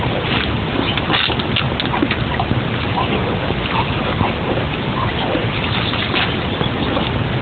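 A dog picking berries off a bramble with its mouth: faint, scattered small clicks of chewing and leaf rustle.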